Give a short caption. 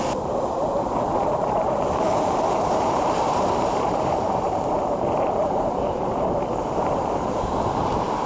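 Steady rush of ocean surf with wind buffeting the microphone.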